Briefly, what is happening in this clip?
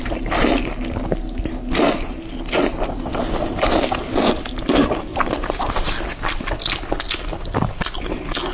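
Close-miked chewing and wet mouth sounds of someone eating braised intestine rolls: many quick smacks and clicks.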